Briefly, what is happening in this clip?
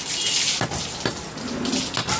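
Heavy butcher's knife chopping goat meat on a wooden chopping block: sharp, irregular knocks of the blade hitting the wood, about a dozen in all, some in quick pairs.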